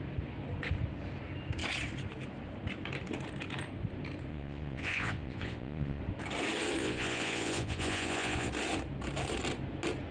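Small hard objects clinking and jingling: a few separate clicks, then a dense clatter lasting about two and a half seconds past the middle, and two more clinks near the end, over a steady low hum.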